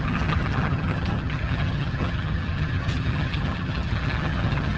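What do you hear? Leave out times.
Steady wind buffeting the microphone, mixed with road noise, while moving along a road.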